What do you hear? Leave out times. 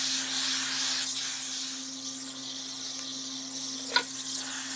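Airbrush spraying paint onto a fishing lure: a hiss of air that swells and eases in stretches, over the steady hum of a small air compressor.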